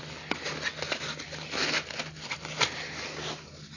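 Backpack fabric rustling and scraping as a reflective strip is drawn out of a small zipped pocket at the top of the bag, with a few sharp little clicks in between.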